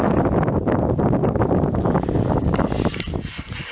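Wind buffeting the camera's microphone: an uneven, gusty rumble that eases off near the end.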